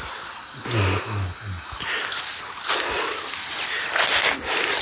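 Steady high-pitched drone of insects in the background, with scuffing footsteps and a louder rustle and knock about four seconds in as people walk a rough path. A faint voice murmurs about a second in.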